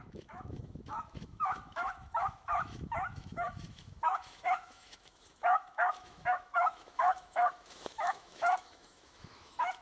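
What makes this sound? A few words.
dog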